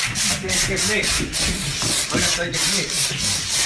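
Rapid, rhythmic rubbing strokes, several a second, rough and hissy.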